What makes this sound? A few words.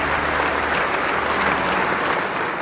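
applause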